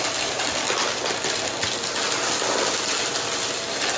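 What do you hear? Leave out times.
Vacuum cleaner running and sucking up dry, crunchy debris from a rug.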